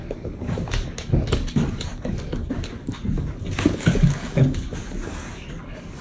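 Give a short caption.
A litter of puppies playing on a wooden floor: scattered light taps of paws and claws, scuffling and small knocks as they tussle.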